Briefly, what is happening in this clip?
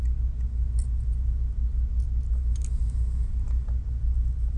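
A steady low rumble, with faint scattered small clicks and light scrapes of a precision screwdriver and tiny screws as bracket screws are driven back into an iPhone 12.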